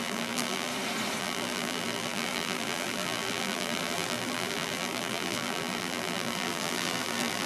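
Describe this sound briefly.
Steady running of a 1968 GMC 4903 Buffalo coach's diesel engine at highway cruising speed, with road and wind noise, heard inside the coach.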